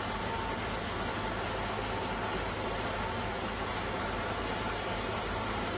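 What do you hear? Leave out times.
Rotary piling rig running steadily while its toothed drilling bucket works in a slurry-filled bored-pile hole: a constant, unbroken machine noise with no pauses or changes.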